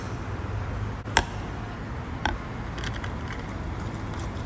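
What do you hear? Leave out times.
Sharp clicks and knocks from the glass pickup door of a fresh orange-juice vending machine as it is pulled open and the cup of juice is lifted out.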